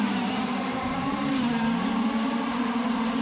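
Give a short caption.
A pack of fifth-scale gas-powered RC dirt oval cars racing, their small two-stroke engines running together at several pitches that drop and climb as the drivers lift off and get back on the throttle through the turns.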